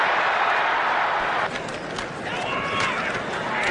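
Stadium crowd cheering loudly during a long run, cut off abruptly a little under halfway through, followed by quieter crowd noise with a few faint shouts.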